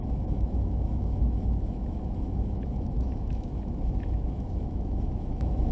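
Steady low rumble of a vehicle driving on a gravel road, with tyre and engine noise heard from inside the cab and a few faint ticks.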